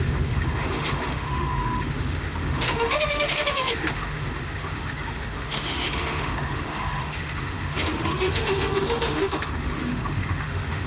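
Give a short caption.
Electric motor of a radio-controlled 6x6 crawler truck whining in repeated bursts, its pitch rising and falling with throttle, over the steady trickle of creek water.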